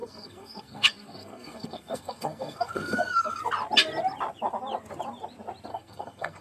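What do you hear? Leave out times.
Chicks peeping continuously in short, high chirps, while a mother hen clucks, louder and lower.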